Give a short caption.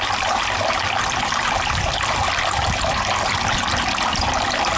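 Small solar-powered garden fountain running: thin streams of water falling from the rim of its umbrella into the basin, a steady splashing trickle.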